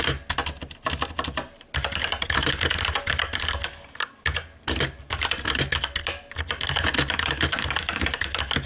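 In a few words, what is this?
mechanical keyboard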